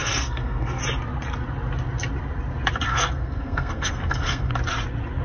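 Plastic fork scraping and digging through chili cheese fries in a paper tray, alongside chewing. It comes as a series of short scrapes over a steady low hum.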